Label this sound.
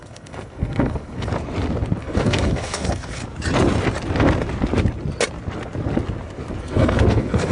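cutlery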